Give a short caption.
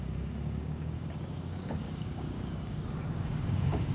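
Heavy diesel engine of earthmoving machinery running.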